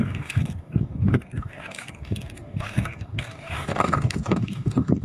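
Water lapping and slapping against the hull of a small boat, with irregular knocks.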